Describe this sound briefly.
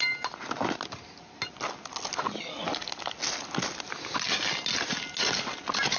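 A small metal shovel digging and scraping through loose broken shale and stones, a dense run of irregular clinks and rattles of rock fragments. Some strikes ring briefly with a metallic tone.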